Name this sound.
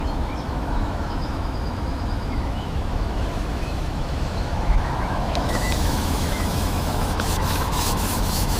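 fishing reel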